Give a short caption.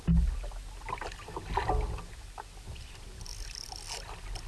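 Sea water slapping and splashing against the plastic hull of a Hobie Revo 13 fishing kayak, with scattered knocks and bumps on the hull.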